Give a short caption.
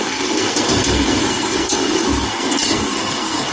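Steel tongs and a wire katori-frying mould clinking against a steel kadhai in scattered sharp clicks.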